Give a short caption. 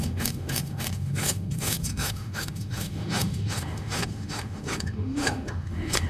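Climbing perch (koi fish) being scaled against a blade.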